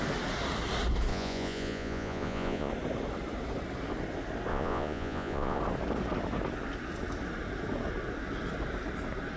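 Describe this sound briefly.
Wind buffeting the microphone on an open ferry deck.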